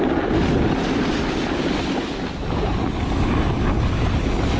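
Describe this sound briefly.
Steady rushing of wind over the camera microphone, mixed with a snowboard's edge scraping over the snow as the rider carves down the slope.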